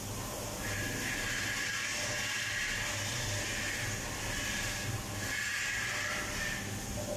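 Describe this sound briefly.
Steady hiss of water spraying in a fine mist while a washroom is washed down after a sandstorm.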